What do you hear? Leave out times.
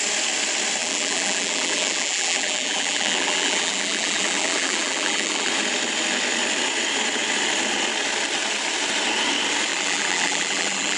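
Saker Mini cordless electric chainsaw with a 4-inch bar running steadily at full speed while cutting through a small log.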